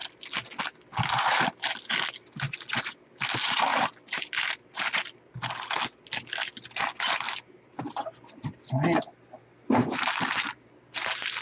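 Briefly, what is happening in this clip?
A 2020 Bowman Jumbo trading-card box being unwrapped and opened, with plastic shrink-wrap crackling and cardboard tearing in short, irregular bursts. Foil-wrapped card packs rustle as they are pulled out and stacked.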